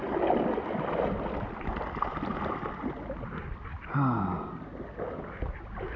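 Water sloshing and splashing as a rottweiler swims through a shallow river and a person moves in the water beside it. About four seconds in there is a short voice that falls in pitch.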